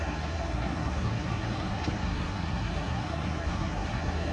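Kobelco crawler excavator's diesel engine running steadily under load as it works, with a steady thin whine over the low engine drone.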